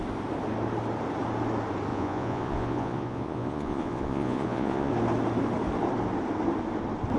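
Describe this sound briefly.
Outboard motors of center-console boats running at speed, with water rushing off the hulls.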